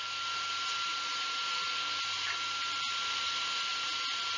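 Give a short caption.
Table saw running and ripping strips of scrap wood in three passes. A steady whine comes from the blade spinning free between cuts, and each cut is louder and noisier.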